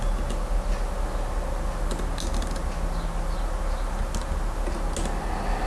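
A handful of separate keystrokes on a computer keyboard over a faint steady hum.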